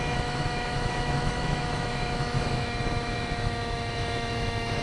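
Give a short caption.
Onboard sound of a Funjet-style RC model jet's electric pusher motor and propeller running at a steady high whine with wind rush.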